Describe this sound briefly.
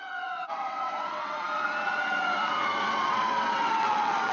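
Several emergency-vehicle sirens sounding at once, their wails rising and falling out of step with each other.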